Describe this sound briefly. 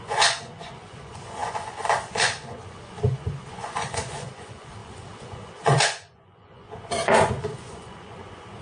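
Kitchen knife dicing an onion and knocking down onto a hard chopping board.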